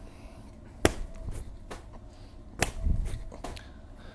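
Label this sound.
medicine ball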